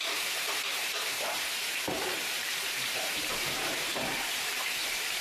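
Meatballs sizzling in a frying pan, a steady hiss with a few sharp clicks of a utensil early on and two duller knocks about one and a half and three and a half seconds in.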